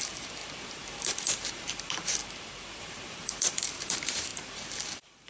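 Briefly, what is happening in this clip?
Walnut kernels broken by hand and dropped into a plastic yogurt cup of banana slices: sharp clicks and crackles in two short clusters.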